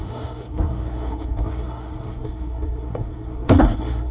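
A cardboard product box being handled by gloved hands: light rustling and small taps, with one sharp knock against the box a little over three and a half seconds in. A steady low electrical hum runs underneath.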